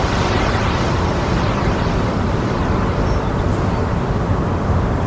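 Steady outdoor background noise: a low rumble under a soft hiss, the hiss fading a little towards the end.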